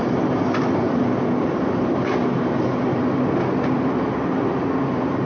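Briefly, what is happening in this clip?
Steady rumble of distant road traffic, broken by three sharp cracks.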